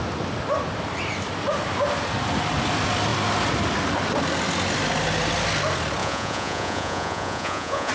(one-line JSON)
{"title": "Lisbon, Rua do Salvador - in front of cafe do electrico", "date": "2013-09-26 15:58:00", "description": "coming from a back street near cafe do electrico. dog barking, pet birds on balconies, old trams passing by. owner of the cafe, standing in front door talking to somebody inside of the place.", "latitude": "38.71", "longitude": "-9.13", "altitude": "60", "timezone": "Europe/Lisbon"}